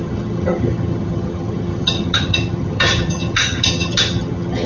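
Metal fork and spoon clinking and scraping against a ceramic dinner plate while eating: a quick series of sharp clinks starting about two seconds in, over a steady low hum.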